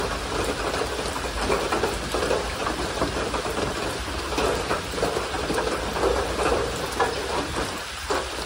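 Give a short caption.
Steady rain falling, with many separate drops striking close by.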